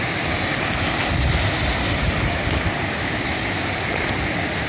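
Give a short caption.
The Luzaide river rushing steadily.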